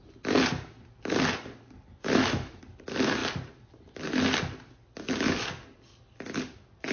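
Chef's knife slicing crosswise through a halved red onion on a cutting board to dice it, about eight short cutting strokes, roughly one a second.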